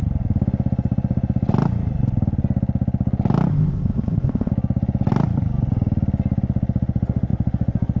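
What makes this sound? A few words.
motorcycle engine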